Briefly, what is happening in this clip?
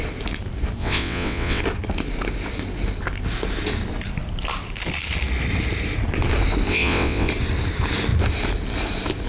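Close-miked biting into and chewing a flaky puff-pastry patty: a run of small crisp clicks.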